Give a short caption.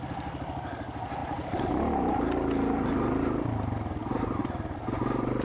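Dirt bike engine running under the rider.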